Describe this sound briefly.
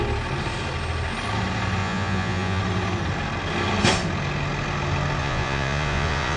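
Heavy diesel machinery working at a hay bale squeeze-loading job, its engine speed rising and falling.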